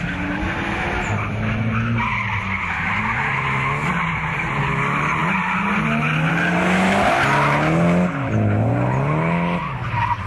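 Drift car sliding with its tyres squealing, while its engine revs rise and fall repeatedly as the throttle is worked through the slide.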